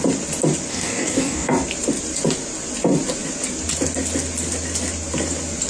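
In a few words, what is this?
mortar and pestle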